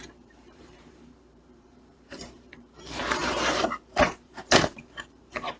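Plastic DVD case picked up from a desk and handled: a noisy slide of about a second, then several sharp clicks and knocks of the case.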